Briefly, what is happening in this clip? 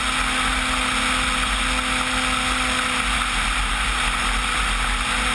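Steady rush of airflow and propeller noise heard from a camera mounted on a flying radio-controlled Cessna 185 float-plane model, with a faint steady motor tone under it.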